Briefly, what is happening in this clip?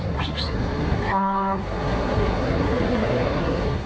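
Heavy trucks passing on the road with a steady engine and tyre rumble, among them a Scania R580 V8 tractor unit.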